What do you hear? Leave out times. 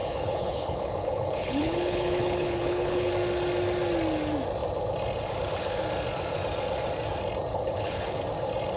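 Electric motors of a Huina 1593 RC excavator whining as its arm and bucket move, over a steady hum. The whine comes in several spells: it rises, holds level and drops each time.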